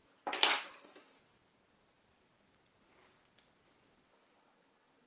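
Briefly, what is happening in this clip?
Fly-tying handling noises at the bench.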